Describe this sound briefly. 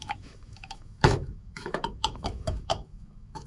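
Hand work on HVAC equipment: a scatter of small clicks and clinks.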